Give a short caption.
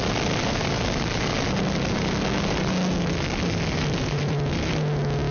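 Formula Renault 2.0 car's four-cylinder engine heard from the cockpit at full racing load, with wind noise over the open cockpit.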